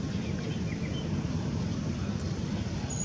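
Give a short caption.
Steady low rumbling background noise, with a few faint short high chirps scattered through it.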